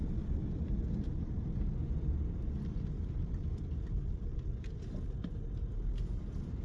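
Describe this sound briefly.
Steady low rumble of a car driving slowly on asphalt, heard from inside the cabin: engine and tyre noise.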